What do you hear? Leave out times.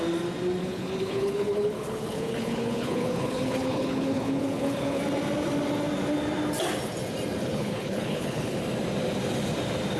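London Underground D Stock train pulling out of a platform and accelerating past.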